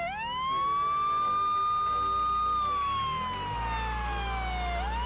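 Police siren wailing: the pitch rises quickly, holds, then slides slowly down, twice over. About three and a half seconds in, a vehicle engine revs up under it and cuts off suddenly near the end.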